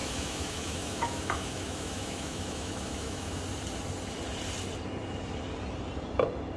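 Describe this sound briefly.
Beef and broccoli sizzling hard in an uncovered frying pan, with clinks of a utensil and a knife against the pan.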